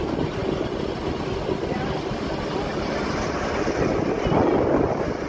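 Bus running along a hill road, its engine and tyre noise heard through an open side window, with some wind on the microphone.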